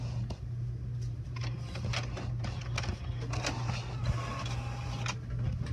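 HP OfficeJet 5740 inkjet printer running its mechanism: a steady low hum with a run of clicks and rattles in the middle.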